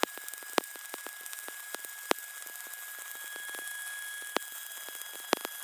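Stick welding (SMAW) arc crackling and sizzling steadily as a weld pass is run on a flat test plate, with a few sharp pops scattered through it and a steady thin whine underneath.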